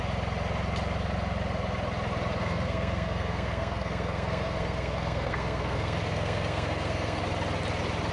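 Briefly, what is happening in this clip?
1952 REO army truck's engine idling steadily, running again after sitting for years.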